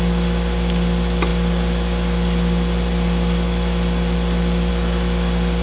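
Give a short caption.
Steady low electrical mains hum.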